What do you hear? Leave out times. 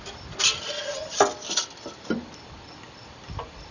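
Ratchet wrench and socket working the bolts of a newly fitted exhaust manifold on a 1969 Ford 4000 tractor engine: scattered metallic clicks and knocks.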